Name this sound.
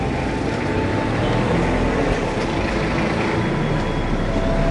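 traffic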